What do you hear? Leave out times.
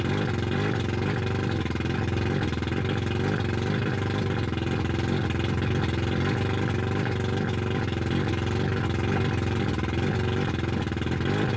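1989 Mercury 100 two-stroke outboard motor running steadily at a fast idle of roughly 1200–1400 RPM, out of the water with a garden hose supplying cooling water.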